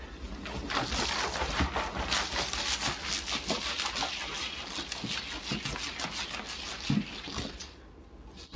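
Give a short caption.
A cat being spun by hand on a hardwood floor: a dense scraping, rustling slide against the wood. It comes in several stretches that break off briefly a few times.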